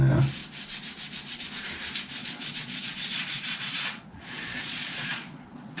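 Paper towel damp with alcohol rubbed briskly back and forth on the skin of a forehead, scrubbing dried blood from a healing stitched cut, in quick, even strokes: one long bout, then two shorter ones after brief pauses. It opens with a brief low grunt, the loudest sound.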